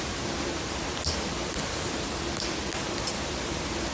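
A handful of faint, sharp clicks at irregular intervals over quiet room tone, the clearest about a second in and near the three-second mark.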